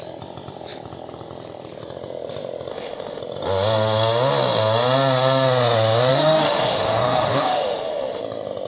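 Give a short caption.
Chainsaw cutting into a rubber tree trunk. It starts quieter.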